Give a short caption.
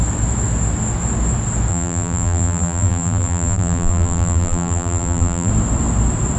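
A steady, unbroken high-pitched insect trill, like summer crickets, over a low even rumble of outdoor background noise.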